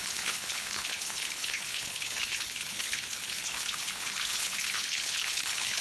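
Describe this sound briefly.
Crumb-coated chicken wings frying in a pan of hot oil.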